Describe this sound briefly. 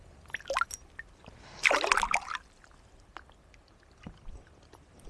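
Irregular splashing and sloshing in shallow water as a small hooked trout is handled and unhooked by hand. There are several short splashes.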